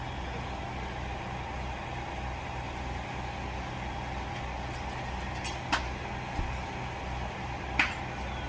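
Steady low hum of a fire engine's motor running at a house fire, with several sharp cracks about five and a half to eight seconds in, the loudest near the end. Faint repeated beeping starts near the end.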